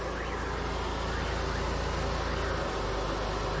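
Vanguard engine driving a high-pressure sewer-jetter pump, running steadily while water jets from the hose nozzle. About three seconds in the engine note changes as the rpm is lowered, bringing the water pressure down.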